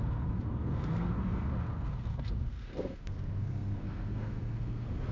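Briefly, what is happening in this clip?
Naturally aspirated Ford FG Falcon engine heard from inside the cabin, revving up and down repeatedly as the car is slid through corners on a wet surface, with water splashing under the tyres.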